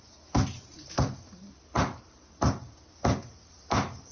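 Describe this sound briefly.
Coconut husk being beaten on a wooden chopping block to loosen the coir fibres.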